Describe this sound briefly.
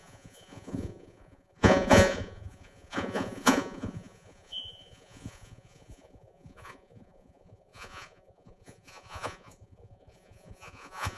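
Kitchen handling noises.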